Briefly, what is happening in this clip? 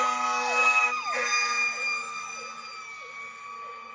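Fire engine (a 2003 Pierce Enforcer pumper) responding with its siren wailing, rising and falling in pitch.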